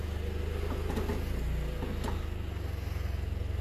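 A vehicle engine idling: a low, steady hum with a fast, even pulse.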